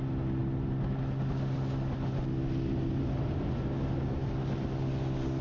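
Motorboat's outboard motor running at a steady speed, a constant-pitched hum over the rush of wind and water.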